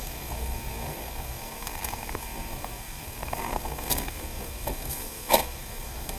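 Wind buffeting the microphone with a steady low rumble, over a few sharp clicks and rustles of gear being handled in a plastic sled.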